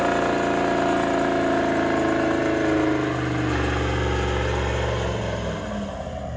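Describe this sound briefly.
A four-wheel-drive ute's engine revving hard under load as it drives out of thick mud towing a camper trailer, its pitch wavering as it works, with a noise that the driver flags as newly developed.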